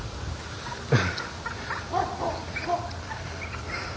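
A chicken clucking in a few short, faint calls, with one louder falling call about a second in.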